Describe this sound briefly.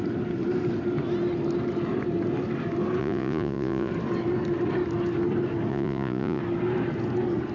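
Unlimited hydroplanes running at racing speed across the water: a steady engine drone at one constant pitch over a rush of noise.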